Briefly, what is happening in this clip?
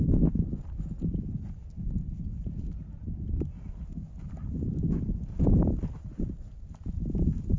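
Aluminium cooking pots and a metal lid being moved and set down on dirt, a string of knocks and scrapes over a continuous low rumble.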